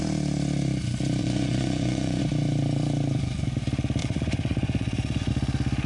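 Dirt bike engine running steadily, then chugging in quick even pulses at low revs for about three seconds before cutting off suddenly near the end.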